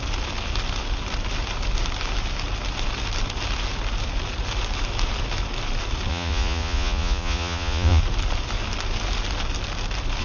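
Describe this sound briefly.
Heavy rain on a 2010 Toyota Camry, heard from inside the cabin, over the steady hiss of tyres on a wet highway.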